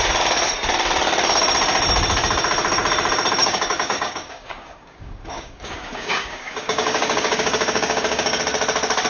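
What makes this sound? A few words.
jackhammer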